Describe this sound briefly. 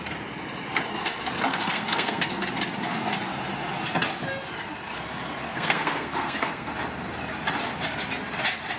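Rear-loading garbage truck running, its hydraulics whining while a cart is tipped into the hopper.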